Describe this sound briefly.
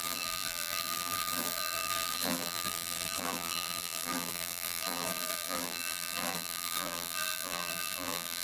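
Granite Rock Co. No. 10 steam locomotive chuffing as it pulls a passenger car.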